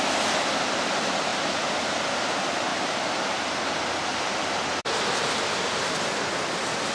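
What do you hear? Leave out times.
Surf washing up a sandy beach.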